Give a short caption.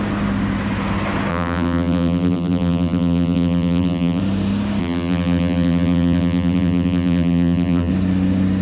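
Heavy diesel engine running steadily while a dump truck tips a load of sand, its pitch dipping briefly a few times.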